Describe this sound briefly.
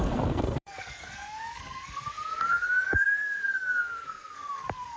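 An emergency vehicle siren wails in slow sweeps.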